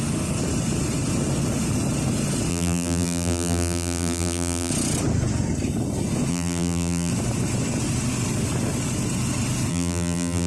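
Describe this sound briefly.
Motorcycle engine of a tricycle running steadily under way.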